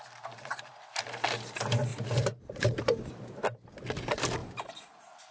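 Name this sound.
pool filter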